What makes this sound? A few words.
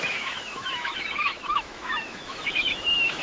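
ocean waves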